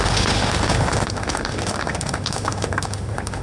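Scattered clapping from a small golf gallery, irregular and thinning out towards the end.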